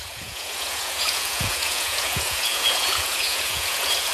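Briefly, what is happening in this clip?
Small woodland stream trickling and babbling over stones and a fallen log in a steady wash of water sound.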